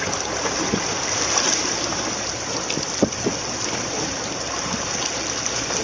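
Sea water rushing and splashing steadily past the hull of a small boat under way, with a couple of light knocks about a second and three seconds in.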